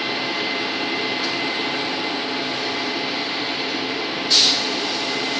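Steady hum and hiss of background machinery, with a few faint steady tones, and one short hiss about four seconds in.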